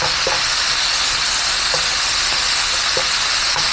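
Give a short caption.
Ground beef sizzling as it browns in a hot ceramic-coated non-stick pan, a steady hiss, with a few light clicks and scrapes scattered through it as a utensil breaks up the clumps of meat.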